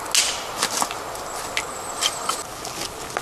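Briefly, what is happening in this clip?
Dry twigs and sticks being snapped by hand for kindling: a series of sharp, separate cracks.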